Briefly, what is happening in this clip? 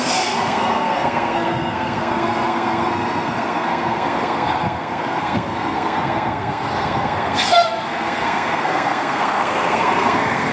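2007 Pierce Quantum fire engine running as it pulls out of the station on a call.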